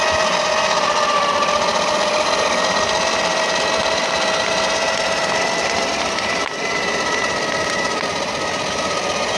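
Traxxas TRX-4 RC crawler's 550 21T electric motor and geared drivetrain whining steadily as it drives, the pitch creeping slowly upward. Two sharp knocks come about two-thirds through and again a second and a half later.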